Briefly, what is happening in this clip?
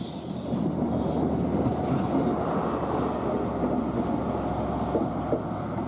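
InterCity 125 (Class 43 HST) pulling out past the platform: carriages rumbling and clicking over the rail joints.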